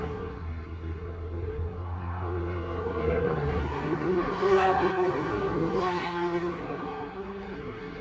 british superbikes 2002 ... supersports 600s practice ... mallory park ... one point stereo mic to minidisk ... date correct ... time not ...